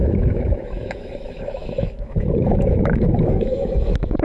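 Water gurgling and sloshing around an underwater camera moving just below the sea surface, with a few sharp knocks near the end.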